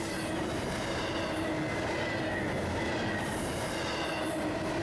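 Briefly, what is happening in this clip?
CSX double-stack intermodal freight train rolling past close by.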